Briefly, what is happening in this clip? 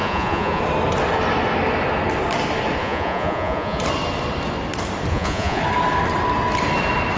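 Badminton rally.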